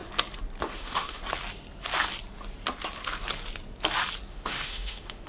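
A hand squeezing and mixing cooked rice in a stainless steel bowl: irregular soft squishing strokes, with occasional sharp clicks.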